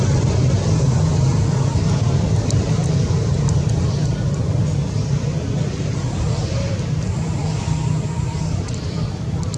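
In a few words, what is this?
rumble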